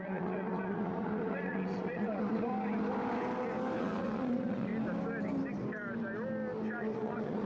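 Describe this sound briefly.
Junior sedan race cars running together on a dirt speedway oval, their engines held at high revs in a steady drone.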